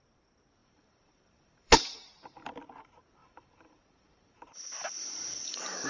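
A single shot from a Savage .17 HMR rimfire rifle about one and a half seconds in: a sharp crack with a short ringing decay, followed by a few faint clicks and rattles. From about four and a half seconds in, a steady high insect drone with rustling through brush.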